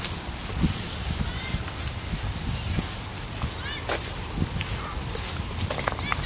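Footsteps on a brick path while walking, a scattering of short steps over a steady low rumble.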